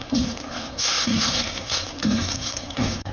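A spoon stirring a simmering buffalo-honey sauce in a stainless steel pan, with about five sharp scrapes or knocks against the pan and a sizzling, bubbling hiss between them.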